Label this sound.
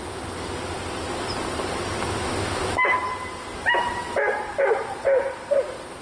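bees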